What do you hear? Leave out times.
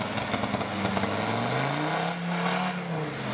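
Land Rover Defender 4x4's engine revving up and down again and again as it pushes through deep, rutted mud on a slope.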